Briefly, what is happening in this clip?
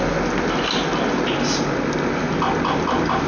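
Kitchen cooking sounds: a pot of water bubbling at a steady boil.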